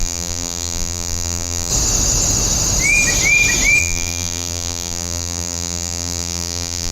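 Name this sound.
crickets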